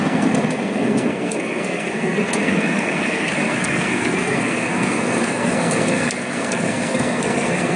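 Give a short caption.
Sawdust burner running at full fire: a loud, steady rush of its blower and flame.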